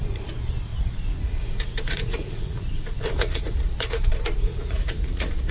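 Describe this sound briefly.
Clicks and clinks of metal parts and tools being handled while a new carburetor is fitted to a small engine.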